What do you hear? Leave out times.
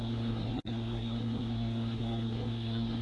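Single-engine light aircraft's piston engine and propeller droning steadily in cruise flight, heard inside the cockpit.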